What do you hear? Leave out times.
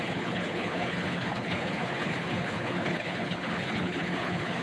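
Small corn combine harvester running steadily while harvesting dry corn: a constant engine hum under a dense, even mechanical noise from the cutting and threshing gear.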